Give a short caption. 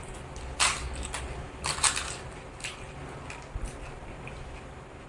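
A few sharp, crisp crunches of hollow fried puri shells (pani puri) being bitten, chewed and cracked open for filling.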